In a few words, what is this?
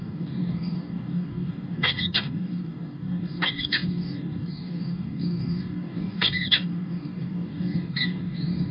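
falcon chick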